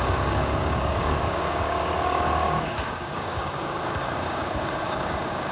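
Motorcycle running along a road with wind noise over the microphone; the low engine sound eases off about two and a half seconds in.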